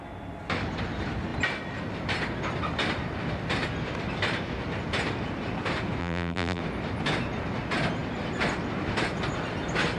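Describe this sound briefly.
A Class 66 diesel-electric locomotive running light at low speed.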